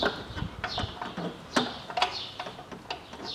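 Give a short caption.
Clicks and metallic knocks of hand tools working on a VAZ-2110 1.5 16-valve engine, as the engine is turned over by hand to check for compression.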